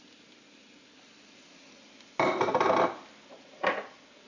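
Diced onions sizzling faintly in warm olive oil in a pan, broken by a loud scrape of a utensil stirring against the pan about two and a half seconds in and a shorter one near the end.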